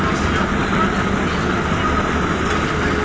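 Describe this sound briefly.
Ikarus city bus under way, heard from inside the passenger cabin: a steady low engine hum with road and body noise.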